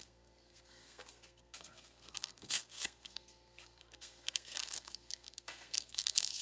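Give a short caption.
Foil wrapper of a Pokémon Roaring Skies booster pack being handled and torn open by hand. A few light rustles and clicks come first.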